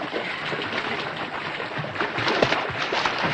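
Water splashing and lapping in a swimming pool, an irregular patter of small splashes.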